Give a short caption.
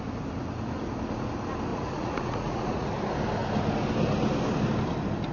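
A road vehicle passing.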